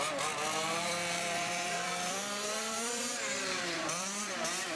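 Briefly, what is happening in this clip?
Several 1/5-scale gas RC cars' small two-stroke engines revving up and down as they race around the track, their overlapping whines rising and falling through the straights and turns.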